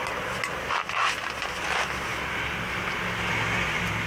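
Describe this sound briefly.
Hammer blows on a car's front suspension control arm, knocking it into position to line up its bolt holes.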